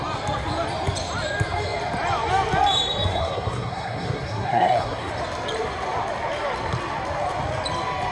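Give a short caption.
Basketball game in a large gym: a ball dribbling on the hardwood court and voices calling out, echoing in the hall.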